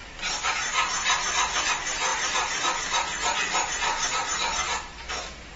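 Steel spoon stirring and scraping the bottom of a small wok of thickening jaggery syrup, kept moving so it does not catch on the bottom. Quick rhythmic scraping strokes, about three or four a second, start about half a second in and stop about four and a half seconds in.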